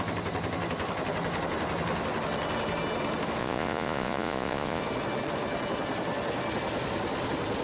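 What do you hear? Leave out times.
Military helicopters flying low overhead: a steady, fast chop of rotor blades over engine noise.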